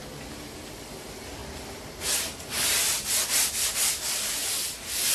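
Hand sanding block with 80-grit paper rubbed back and forth over body filler (Bondo) on a car's quarter panel: a run of rasping strokes, about two a second, starting about two seconds in.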